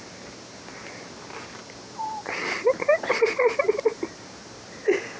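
A person laughing in a quick run of short, high-pitched bursts about halfway through, followed about a second later by one short, sharp sound, the loudest moment.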